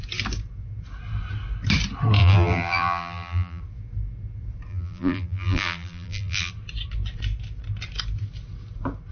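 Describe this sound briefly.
Scattered clicks, taps and knocks of hard plastic laptop parts and circuit boards being handled and pried during a teardown.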